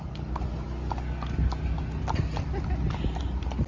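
Horses' hooves clip-clopping on pavement as two horses are led at a walk: an irregular run of sharp hoof strikes over a steady low rumble, stopping abruptly near the end.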